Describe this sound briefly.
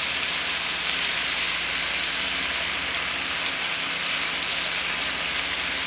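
Chicken breasts searing in vegetable oil in a skillet over high heat: a steady sizzling hiss.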